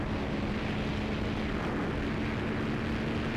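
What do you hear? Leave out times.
Yamaha R1's inline-four engine pulling steadily at high speed in a high gear, its pitch climbing slowly as the bike gains speed, under heavy wind rush on the microphone.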